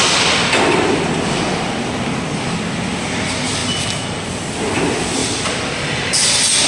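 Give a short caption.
Steady rumbling, hissing noise of industrial machinery in a factory hall, swelling louder a few times.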